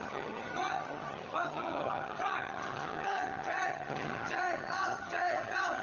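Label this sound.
voices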